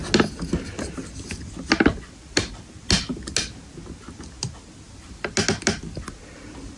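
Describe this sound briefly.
Camera being handled and repositioned.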